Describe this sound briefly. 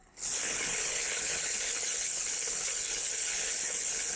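Spices and chopped vegetables sizzling in hot oil in an aluminium pressure cooker, stirred with a metal spatula that scrapes and clinks against the pot now and then.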